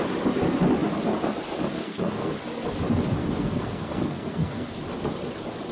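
A thunderclap rolling into a long rumble that slowly fades, over steady rain.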